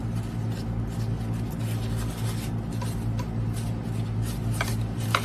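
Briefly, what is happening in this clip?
A steady low hum in the background.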